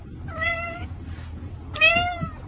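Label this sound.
cat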